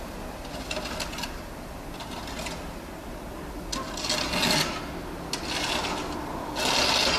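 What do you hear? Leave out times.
Eurasian magpie giving harsh, rasping chatter in several short bursts.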